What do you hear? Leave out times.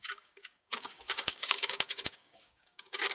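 A thick guitar pick being worked along the seam of an HP Notebook 15-ab168ca's palm rest to pry it off.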